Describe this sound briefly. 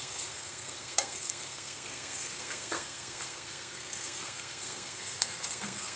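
Gulgule, wheat-flour and jaggery fritters, deep-frying in hot oil in a kadhai: a steady sizzle, broken by a few short sharp clicks.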